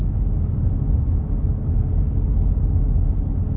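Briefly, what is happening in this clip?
Steady low rumble of a truck driving on a rough paved road, heard from inside the cab: tyre and road noise mixed with the engine.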